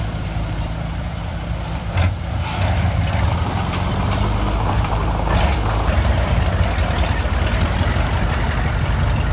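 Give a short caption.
Heavy diesel dump truck engine running steadily at low revs.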